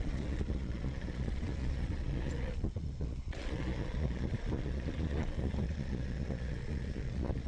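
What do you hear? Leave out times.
Steady wind noise buffeting the microphone of a mountain bike's onboard camera as the bike rolls fast down a dirt trail, with the knobby tyres rumbling over the dirt underneath.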